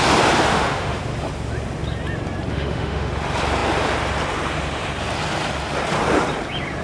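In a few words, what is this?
waves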